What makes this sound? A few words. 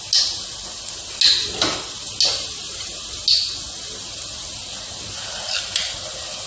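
frying oil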